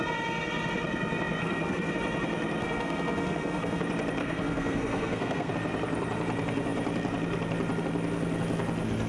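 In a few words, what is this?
helicopter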